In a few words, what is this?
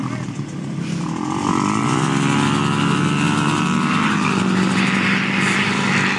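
truck engine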